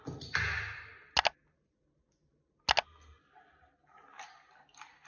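Three sharp clicks about a second and a half apart, the last one doubled, with soft rustling between them. The sound drops out completely for about a second before the third click.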